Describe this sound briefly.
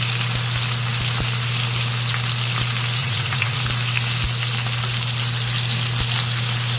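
Beef rib-finger meat sizzling as it fries in butter in a stainless steel pan.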